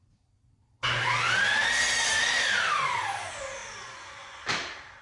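An electric power tool's motor switched on, spinning up quickly with a rising whine, running briefly, then winding down as it coasts to a stop. A single sharp knock comes near the end.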